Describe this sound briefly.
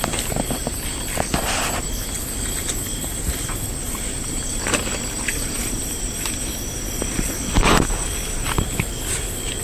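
Night insects, crickets, trilling in one steady high tone.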